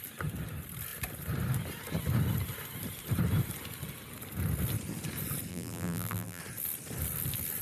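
Mountain bike riding fast down a dirt woodland trail: tyre and trail noise with low thuds from the bumps about every half second to a second, and occasional sharp clicks of the bike rattling.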